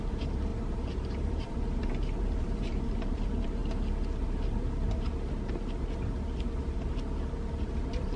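Steady low hum inside a parked car, with faint irregular clicks and soft rustles as a sandwich is handled.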